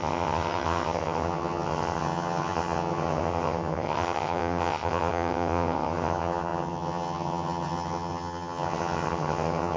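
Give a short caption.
Demolition derby car's engine, heard close through two straight exhaust pipes standing up through the hood, revving up and falling back over and over as the car drives and manoeuvres.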